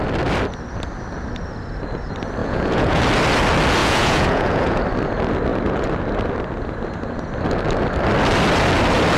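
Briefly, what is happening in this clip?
Wind rushing over the onboard camera microphone of a Heewing T1 Ranger VTOL RC plane in fast forward flight: a steady rush of noise.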